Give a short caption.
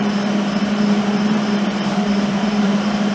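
Electric arc welding on steel bumper mounts.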